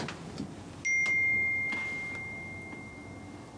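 Phone text-message notification chime: a single bright ding about half a second in that rings on and fades slowly. It is preceded by a few faint clicks.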